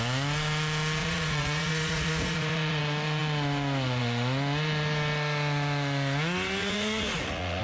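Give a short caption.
Stihl MS 661 two-stroke chainsaw in an Alaskan chainsaw mill, ripping lengthwise through a white oak log at high throttle. The engine pitch sags under load and picks back up again and again as the saw is worked back and forth through the cut.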